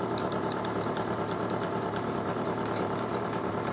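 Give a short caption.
Sieg mini mill running with an indexable face mill taking a pass across an aluminium block: a steady motor and cutting sound with fine ticking of chips.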